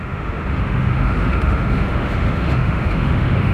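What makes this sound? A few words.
traffic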